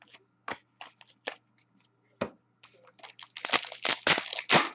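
Trading cards being handled with scattered clicks and taps, then a dense stretch of crinkling from a foil card-pack wrapper from about three and a half seconds in, the loudest part.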